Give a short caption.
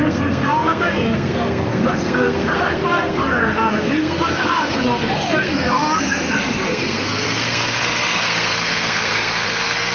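Super Stock pulling tractors' turbocharged diesel engines running hard.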